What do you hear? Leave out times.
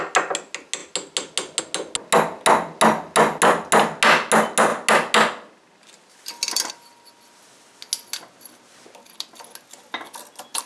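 Hand work on steel parts: a run of rhythmic scraping strokes.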